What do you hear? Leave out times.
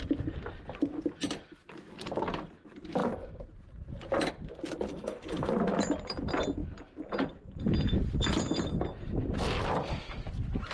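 Steel tie-down chains clinking and rattling as they are handled and dragged across a wooden trailer deck.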